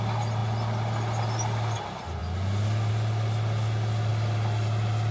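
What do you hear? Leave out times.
Heavy diesel engines of a tipper truck and a crawler bulldozer running at a construction earth-fill site, a steady deep drone.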